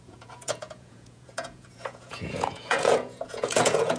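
Hands taking the plastic top cover off a 1/12-scale RC excavator and handling the board, battery and wiring beneath. Scattered light clicks, then a louder run of clattering and knocks in the last couple of seconds.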